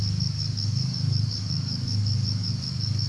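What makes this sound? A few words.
insects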